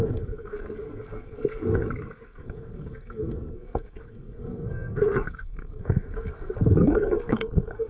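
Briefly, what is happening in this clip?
Underwater sound picked up by a submerged action camera: a steady muffled hum with swelling gurgling water movement, broken by scattered sharp clicks and knocks.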